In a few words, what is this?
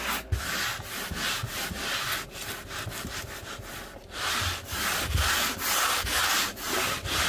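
broom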